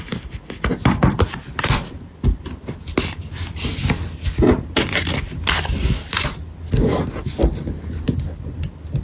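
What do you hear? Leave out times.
A euro coin scratching the coating off paper scratch cards. Short scrapes and sharp ticks come first.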